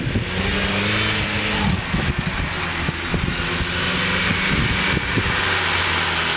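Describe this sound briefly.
Series Land Rover engine pulling the short-wheelbase 4x4 across a grassy off-road slope, its revs stepping up and down.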